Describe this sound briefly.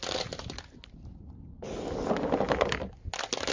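Glass smashing again and again.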